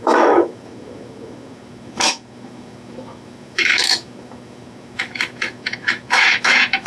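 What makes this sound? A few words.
power tool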